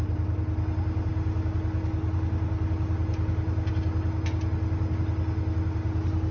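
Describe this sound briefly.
Can-Am Defender side-by-side's engine idling with a steady low hum.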